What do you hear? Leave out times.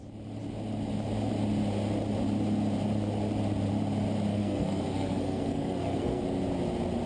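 2015 Sea-Doo GTX jet ski engine picking up speed and running hard, with water rushing against the hull.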